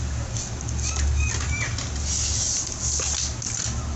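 Handling noise of a soldering iron's black rubber power cord being uncoiled and laid down on a table: rustling, light slaps and scattered clicks, with the sharpest click about three seconds in.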